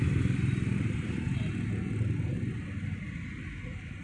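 Low rumble of a passing motor vehicle's engine, such as a motorcycle, fading gradually over the last two seconds.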